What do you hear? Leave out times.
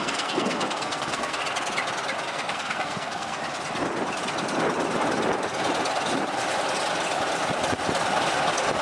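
A Sulzer Type 2 diesel locomotive approaches and passes hauling coaches. The engine and the rumble grow louder to a peak as the coaches go by, with wheels clicking over the rail joints.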